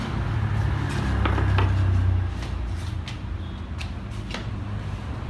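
Sharp metal clicks and clinks, about seven of them, as a wrench and the fluid-line fittings are worked on a hydraulic power steering rack clamped in a vise. Under them runs a steady low vehicle rumble that swells louder from about one to two and a half seconds in.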